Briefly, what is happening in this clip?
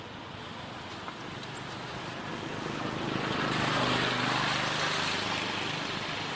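Motor vehicles passing one after another.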